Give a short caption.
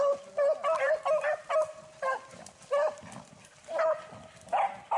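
A pack of beagles baying on a rabbit's scent trail.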